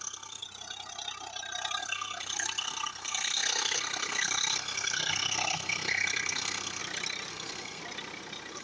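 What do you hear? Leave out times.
Swaraj 855 tractor's three-cylinder diesel engine running steadily under load while pulling a rotary tiller through a field.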